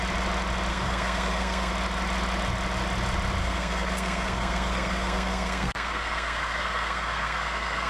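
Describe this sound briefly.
Fire engine's diesel engine idling steadily.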